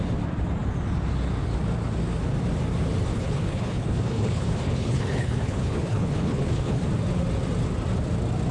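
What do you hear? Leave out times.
Go-kart engine running continuously at racing speed, heard from on board the kart.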